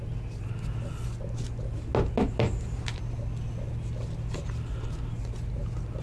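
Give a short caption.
Trading cards being handled and flipped through by hand.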